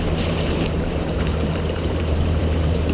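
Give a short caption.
Steady low rushing of the river flowing between snow-covered rocks below the bridge, with a constant low hum under it.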